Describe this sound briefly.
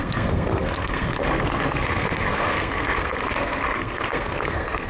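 Mountain bike rolling along a dirt singletrack: tyre noise on the dirt with a steady stream of small rattles and clicks from the bike over bumps.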